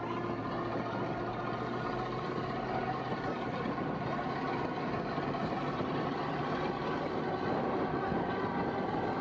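A vehicle's engine running steadily under way, heard from on board: an even drone that gets a little louder through the stretch.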